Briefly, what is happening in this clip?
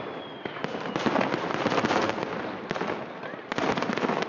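Aerial firework shells bursting in quick succession, sharp reports over a continuous crackle.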